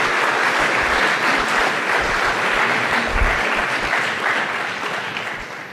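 Audience applauding, a dense steady clapping that gradually fades and dies away near the end.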